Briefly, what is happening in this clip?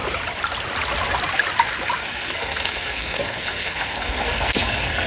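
Shallow stream trickling steadily over rocks, with a couple of sharp clicks late on.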